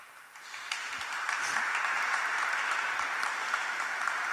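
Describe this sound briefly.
Audience applauding.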